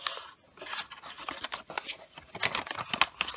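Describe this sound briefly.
Sheet of wrapping paper being folded and creased by hand, rustling and crinkling in irregular bursts as fingers run along the folds.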